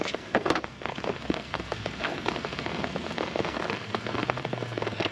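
Hard, steady rain falling on a fabric canopy overhead, with individual drops ticking sharply on it, one especially sharp hit near the start.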